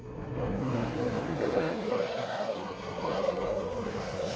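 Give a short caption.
Racing FPV mini quad's four T-Motor F60 Pro 2500kv brushless motors spinning 5-inch props, with the whine and rush of air picked up by the onboard camera.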